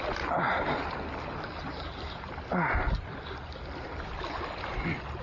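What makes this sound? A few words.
censor bleep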